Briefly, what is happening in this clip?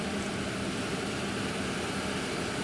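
Diesel engines of heavy Mercedes-Benz Actros tractor units running steadily under heavy load while hauling a transformer.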